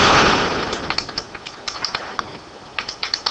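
About a dozen faint, irregular clicks of calculator keys being pressed as the sum is worked out, after a brief soft hiss near the start.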